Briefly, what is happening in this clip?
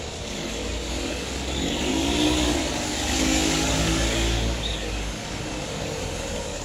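A motor vehicle engine passes in the street, its pitch rising and falling over a steady low rumble, with two short high chirps later on.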